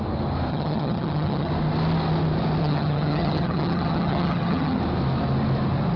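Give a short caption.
A pack of dirt-track stock cars racing on an oval, several engines running hard at once, loud and continuous, their pitch rising and falling as the cars go round.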